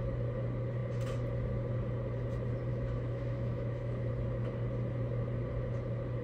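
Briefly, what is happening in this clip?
Steady low mechanical hum with a constant hiss, unchanging throughout, with a few faint clicks scattered through it.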